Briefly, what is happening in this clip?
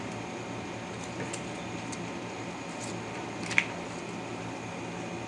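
Paper banknotes being handled on a table: a few brief, faint rustles and crinkles.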